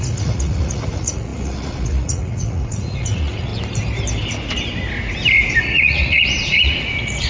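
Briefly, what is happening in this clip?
Small birds singing: a run of thin, high, evenly spaced chirps.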